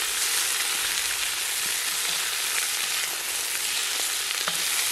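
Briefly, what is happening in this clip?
Chicken pieces, carrots and garlic sizzling in a wok over an open wood fire: a steady frying hiss with fine crackles.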